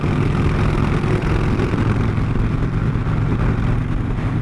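Motorcycle cruising at a steady speed, its engine running and its tyres humming over the open steel-grate deck of a drawbridge span: a steady, unbroken mix of low hum and road noise.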